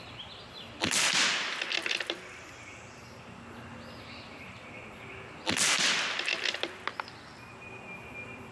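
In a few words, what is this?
rifle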